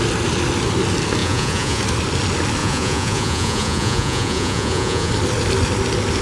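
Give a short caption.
Steady outdoor rumble of wind on the microphone, a low even noise with no distinct events.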